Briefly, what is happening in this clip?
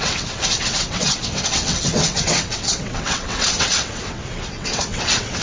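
Young Swedish Lapphund puppies scrabbling and rustling about in their bedding, a quick run of light scratching ticks.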